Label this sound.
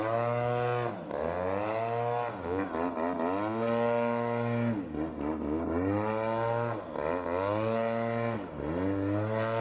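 model airplane engine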